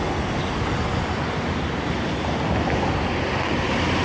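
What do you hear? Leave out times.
Road traffic passing: vehicle engines going by.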